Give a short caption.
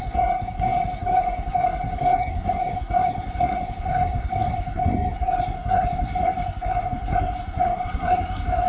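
Japanese railway level-crossing warning bell ringing in a steady repeated pulse while a train passes over the crossing.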